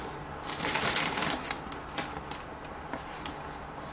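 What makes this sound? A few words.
paper rustling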